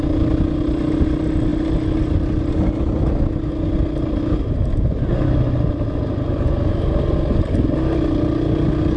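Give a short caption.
Honda CRF450X dirt bike's single-cylinder four-stroke engine running while the bike is ridden. Its pitch drops and climbs again several times as the throttle is eased off and reopened.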